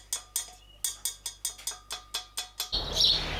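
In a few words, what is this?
chopstick and bowl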